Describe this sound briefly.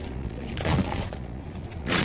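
Plastic packaging bags being handled, giving a few brief crinkling rustles.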